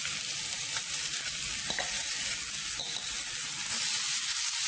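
Frying sizzle from a hot pan of onion, chilli and spice masala with mashed potato just added, while a silicone spatula stirs and scrapes the potato through it. The sizzle gets a little louder about three and a half seconds in.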